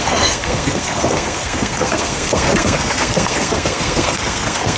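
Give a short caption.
Wind on the microphone and choppy lake water, with many small irregular splashes and slaps.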